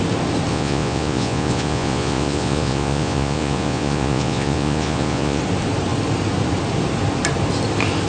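Steady low background hum of room tone, with one faint tick near the end.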